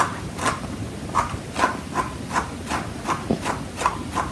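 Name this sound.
slicker brush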